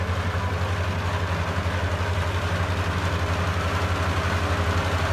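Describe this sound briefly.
Kubota SR40 combine harvester running under load while cutting rice.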